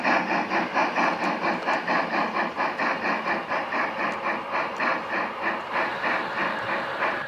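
A gauge 1 (1:32 scale) model train running past on its track: an even, rhythmic beat of about four to five pulses a second that slowly fades as it moves away. Near the end it changes to a steadier running hum.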